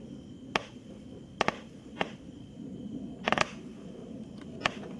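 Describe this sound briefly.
Outdoor night ambience.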